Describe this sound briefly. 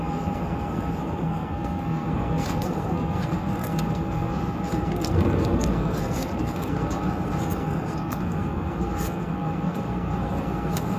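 Someone chewing a fast-food burger and fries.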